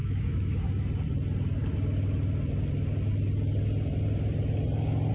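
Motorcycle engines running on the move, a loud steady low drone that rises slightly in pitch toward the end.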